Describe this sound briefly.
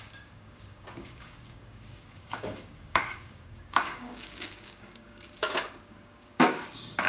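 Kitchen knife chopping sawi manis (choy sum) stalks on a wooden cutting board.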